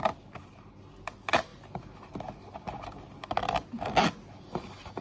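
Crinkly plastic wrapper of an instant noodle pack being handled: irregular rustling with sharp crackles, the loudest about a second in and again near three and a half seconds in.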